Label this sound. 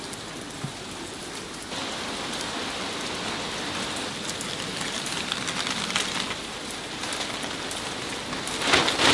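rain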